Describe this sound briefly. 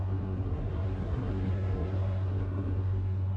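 High-speed ferry under way: a steady low engine drone with water rushing in the wake and wind on the microphone.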